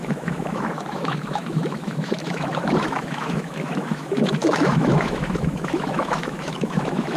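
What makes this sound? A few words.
kayak paddling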